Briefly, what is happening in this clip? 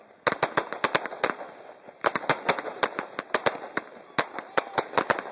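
Aerial fireworks bursting with dense, rapid crackling pops.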